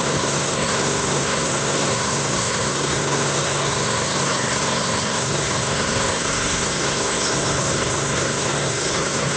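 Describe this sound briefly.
Homemade tire-wheel band sawmill at work: its small gas engine runs steadily under load while the band blade cuts a board from a cedar log.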